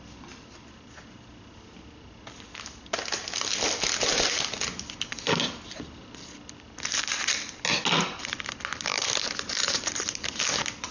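Shiny foil wrapper of a hockey card pack crinkling as it is handled and pulled open by hand. After a couple of quiet seconds it comes in two spells of crackling.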